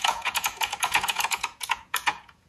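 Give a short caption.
Fast typing on a typewriter-style keyboard with round, rimmed keycaps.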